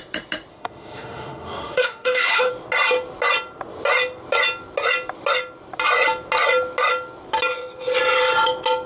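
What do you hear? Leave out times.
A metal utensil scraping the last of the sauce out of a skillet.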